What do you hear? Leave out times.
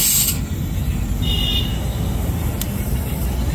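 A loud steady rushing noise with vehicle horns tooting over it.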